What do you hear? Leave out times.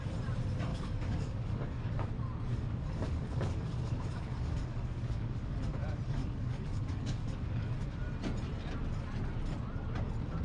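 Small park ride train under way with passengers aboard: a steady low rumble from the train and its wheels, with frequent short clicks from the track.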